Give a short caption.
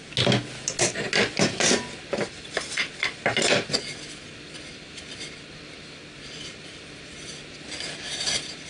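Quick-release bar clamps being released and taken off a clamped wooden joint and set on a wooden workbench: a fast run of plastic and metal clicks and clacks. Quieter handling and rubbing of wooden pieces follows, with a few knocks of wood on wood.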